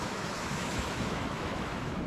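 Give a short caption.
Ocean surf washing and breaking in the shallows, with wind rumbling on the microphone.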